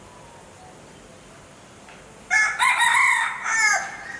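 Peafowl giving one loud, harsh call about halfway through, lasting about one and a half seconds in two parts.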